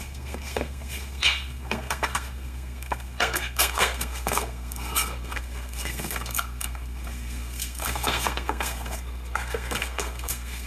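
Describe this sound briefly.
Hands handling a plastic-bottle model airplane and its foam wing: scattered clicks, taps and rustles of plastic and foam.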